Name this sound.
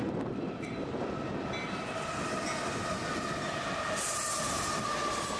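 freight train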